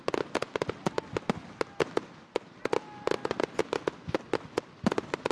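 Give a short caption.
Fireworks display.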